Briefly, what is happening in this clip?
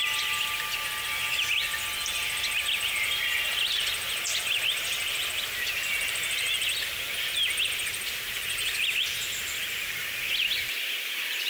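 A chorus of songbirds: many short chirps overlapping with bursts of fast, high trills, over a steady hiss.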